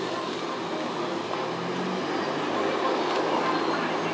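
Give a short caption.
Road traffic: cars driving past close by, their engine hum rising and falling as each one goes through, over steady street noise.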